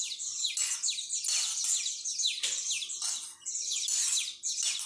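A metal spoon scraping and clinking against a stainless steel bowl while mixing corn chaat, in a steady run of strokes, one or two a second.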